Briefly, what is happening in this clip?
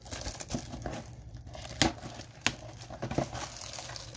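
Plastic shrink wrap being torn and crumpled off a sealed cardboard trading-card box.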